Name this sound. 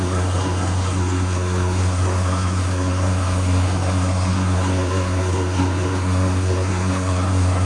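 tractor engine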